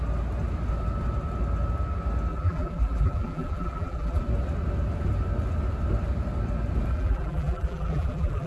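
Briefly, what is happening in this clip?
Volvo B7TL double-decker bus's six-cylinder diesel engine running on the move, heard from inside the bus.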